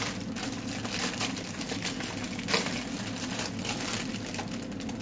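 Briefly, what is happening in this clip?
Thin plastic produce bag crinkling and rustling as it is opened and handled to take out pears.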